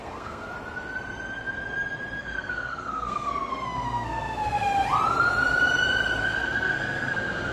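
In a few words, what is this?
siren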